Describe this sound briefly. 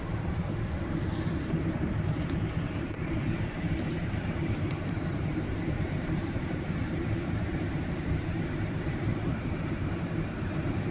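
Inside a St. Louis MetroLink light-rail car.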